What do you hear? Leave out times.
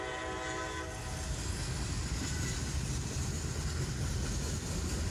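Freight cars of a slow manifest train rolling past with a steady heavy rumble.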